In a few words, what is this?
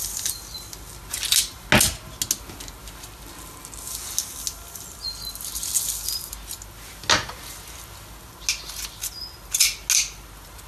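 knife chopping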